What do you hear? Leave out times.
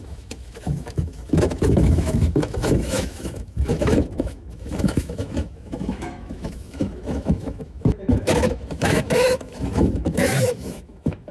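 Cardboard boxes being handled and shifted, with irregular rubbing and scraping of cardboard and a few sharp knocks.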